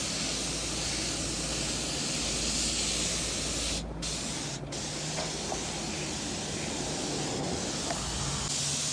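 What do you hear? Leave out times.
Gravity-feed paint spray gun hissing steadily as it sprays paint.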